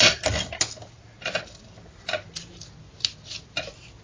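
Hands handling cardstock and a small clear acetate strip on a cutting mat. A sharp knock comes about a quarter second in, followed by a scatter of short paper crackles and light taps.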